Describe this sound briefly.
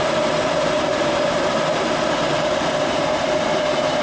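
Goodman two-stage gas furnace's replacement draft inducer motor running with a steady hum and whine while the hot surface igniter heats.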